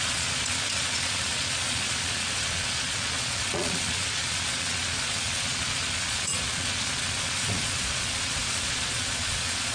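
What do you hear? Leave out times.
Sliced pork belly and vegetables sizzling steadily in a wok under a sweet-and-sour sauce.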